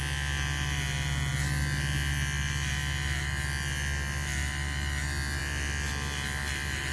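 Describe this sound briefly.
Electric pet clippers buzzing steadily as they shave a small patch of fur from a cat's hindquarters.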